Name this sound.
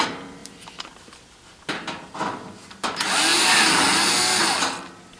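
power screwdriver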